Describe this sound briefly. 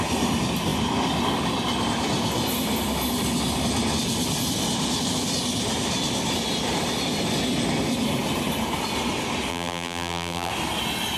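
Rajdhani Express of LHB coaches, behind a WAP-7 electric locomotive, running through a station at speed without stopping.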